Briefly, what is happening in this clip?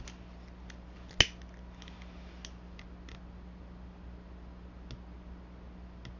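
Small clicks and knocks from a hand handling a lighter and an incense stick.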